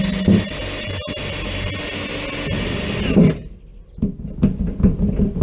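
Cordless drill running steadily as it drills out old pop rivet heads in galvanized sheet metal. It stops suddenly about three and a half seconds in, followed by a few light knocks.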